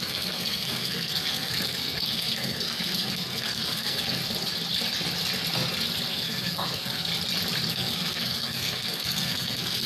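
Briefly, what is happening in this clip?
Steady splashing of a thin stream of water pouring into a shallow tiled pond, like a running tap.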